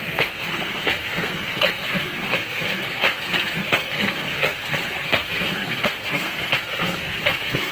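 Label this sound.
water splashing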